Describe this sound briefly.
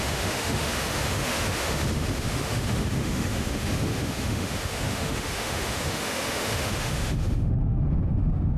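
Nelson Falls waterfall rushing: a steady, full roar of falling water.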